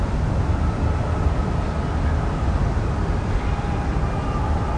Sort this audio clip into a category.
Soundscapes > Urban